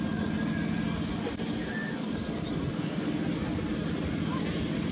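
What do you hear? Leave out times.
A steady low motor hum, running evenly without change.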